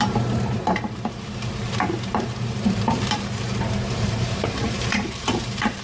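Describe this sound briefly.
Oil sizzling in a Tefal nonstick wok on high heat as green onion, onion, fish cake and mushrooms are stir-fried, with frequent clicks and taps of a spatula against the pan.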